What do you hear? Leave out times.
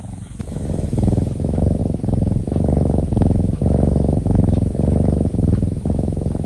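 Tortoiseshell kitten purring steadily while stroked.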